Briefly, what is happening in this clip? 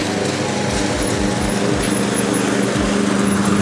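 Walk-behind gasoline lawn mower running steadily while cutting grass. It grows louder as it comes closer.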